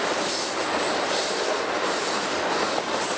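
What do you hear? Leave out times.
A freight train of railroad tank cars rolling steadily past, with continuous wheel-on-rail noise and repeated light clicks from the wheels.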